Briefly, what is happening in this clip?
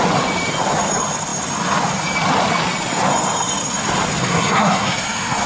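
Military transport helicopter's turbine engines and rotor running, pulsing irregularly.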